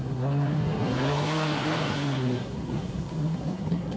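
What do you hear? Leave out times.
Rock bouncer buggy's 550 hp LS3 V8 pulling under load on a steep climb, running steadily.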